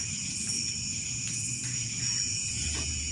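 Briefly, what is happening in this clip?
Steady high-pitched chorus of night insects, with a few faint pops from the burning wood fire.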